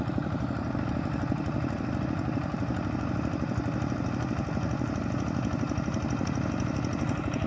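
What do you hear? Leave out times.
Single-cylinder diesel engines of two-wheel walking tractors running steadily as they drag levelling boards through a flooded rice paddy.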